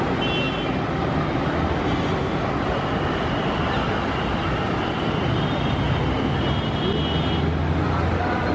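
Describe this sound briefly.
Diesel buses and city traffic: a state transport bus drives past.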